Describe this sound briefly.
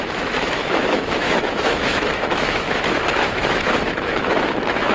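Steady rush of wind and choppy water splashing past a sailboat's hull as it sails.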